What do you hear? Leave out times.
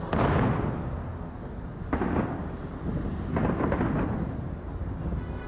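Aerial fireworks bursting overhead.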